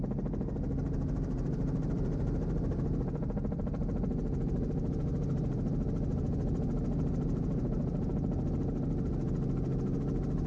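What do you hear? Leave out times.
Robinson R44 helicopter heard from inside the cabin in flight: its six-cylinder piston engine and rotors drone steadily with several fixed tones.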